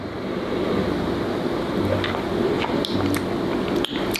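A person drinking smoothie from a blender jug and tasting it: quiet swallowing, then a few short wet mouth clicks and lip smacks over a steady room hiss.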